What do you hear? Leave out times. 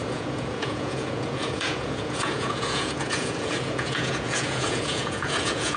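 Origami paper being folded and creased by hand: faint scattered rustles and crisp crinkles.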